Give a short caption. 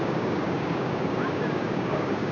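Ocean surf breaking and washing over the shore: a steady, even rush of water.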